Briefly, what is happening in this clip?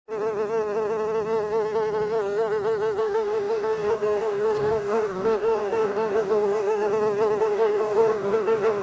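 Housefly buzzing.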